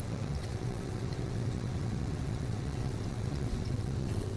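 Tractor-trailer truck's diesel engine and road noise heard from inside the cab while cruising on the highway: a steady low drone.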